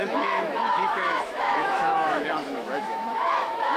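Crowd of football spectators shouting and yelling, many voices overlapping.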